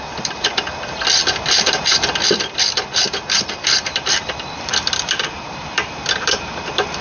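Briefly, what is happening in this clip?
Socket ratchet clicking in quick runs as the bolts holding a Briggs & Stratton lawnmower carburetor to the engine are tightened.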